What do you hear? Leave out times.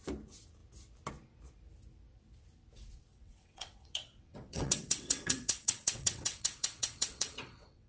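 A few soft thumps of dough being kneaded in a stainless steel bowl.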